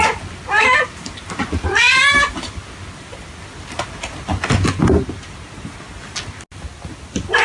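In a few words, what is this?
cat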